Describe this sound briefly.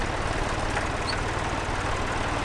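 Massey Ferguson 133 tractor's diesel engine running steadily while driving across the field, heard close up from the open driver's seat.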